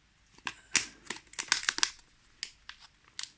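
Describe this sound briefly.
Crinkling and crackling of a small metallized plastic bag being picked at and pulled by hand as someone tries, without success, to tear it open. The crackles come irregularly, in several short clusters.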